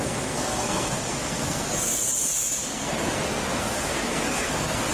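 Rail vehicle running on the track: a steady, loud rush of wheel and track noise, with a brief high-pitched wheel squeal about one and a half seconds in.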